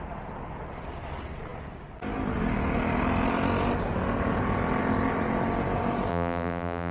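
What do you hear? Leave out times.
City road traffic: cars and motor scooters passing on a wide street.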